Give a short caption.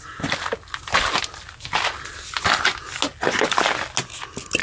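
Footsteps crunching and scuffing on gritty rock, in irregular steps with a few sharp clicks.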